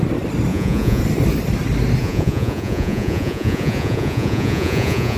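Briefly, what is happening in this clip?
Steady road traffic noise from cars and motorcycles passing on a busy multi-lane city road, a continuous low rumble with no single vehicle standing out.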